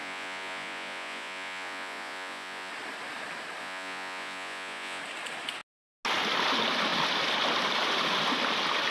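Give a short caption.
Shallow rocky stream rushing and gurgling over boulders, a steady even rush.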